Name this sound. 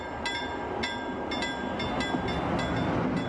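freight train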